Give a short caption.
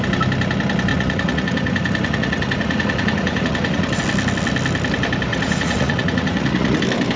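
Sailboat's inboard auxiliary engine running steadily under way while motor sailing, with a thin, steady high-pitched whine over the engine sound.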